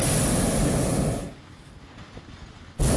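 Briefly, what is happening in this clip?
Hot-air balloon's propane burner firing.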